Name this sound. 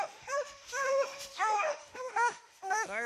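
dog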